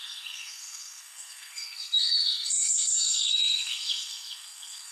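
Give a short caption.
Birdsong.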